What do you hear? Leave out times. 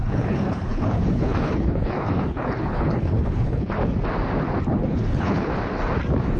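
Wind rushing over a bike-mounted camera's microphone, with the rumble and rattle of a downhill mountain bike running fast over a dirt trail.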